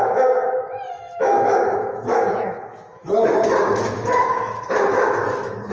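Dog barking: about five loud barks a second or more apart, each ringing on in the hard-walled kennel.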